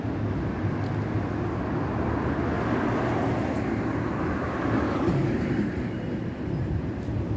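Street traffic noise: a car passes close by, its tyre and engine noise swelling to a peak about halfway through and then fading.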